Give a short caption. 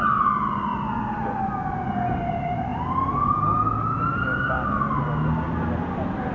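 Mercedes-Benz Atego fire engine's diesel engine running and growing louder as it pulls out.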